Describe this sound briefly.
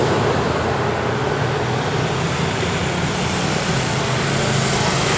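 City street traffic noise.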